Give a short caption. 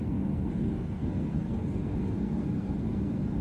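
Passenger jet cabin noise: a steady rumble of engines and rushing air with a low steady hum, heard from a window seat in the climb.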